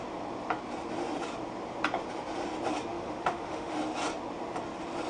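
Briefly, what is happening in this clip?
Small hand plane scraping across the wooden rim of a Russian olive bowl in short strokes, with a few sharp ticks as the blade catches the wood.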